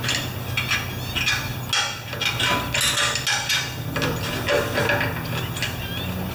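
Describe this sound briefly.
Irregular small clicks and rattles of hands working wires and a cable connector into an air compressor's electrical fittings, over a steady low hum.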